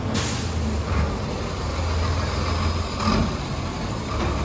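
Heavy water tanker truck's diesel engine running as the truck rolls slowly past, a steady low rumble. A short hiss comes about half a second in.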